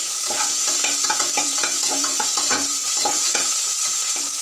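Chopped onions sizzling in hot oil in an aluminium pressure cooker, stirred with a metal spatula that scrapes and knocks against the pot several times a second over a steady frying hiss.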